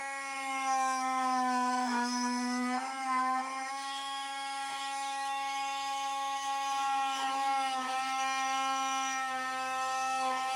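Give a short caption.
Parkside 20V cordless oscillating multitool running with a steady, high buzzing hum, its blade cutting notches into a pine board.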